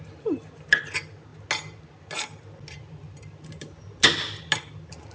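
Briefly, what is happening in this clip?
Kitchen knife slicing crispy-skinned roast pork belly on a wooden chopping board: a series of about eight sharp knocks and crunches as the blade cuts through the crackling and strikes the board.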